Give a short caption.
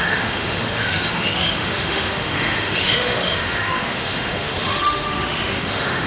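Crows cawing and other birds chirping in short scattered calls, over a steady low rumble of city traffic.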